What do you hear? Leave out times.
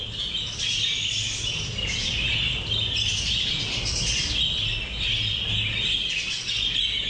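A flock of budgerigars chattering and warbling without a break, a dense mass of overlapping chirps with brighter, sharper calls standing out now and then.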